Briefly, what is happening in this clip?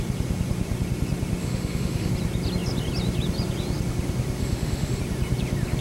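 Outdoor field ambience.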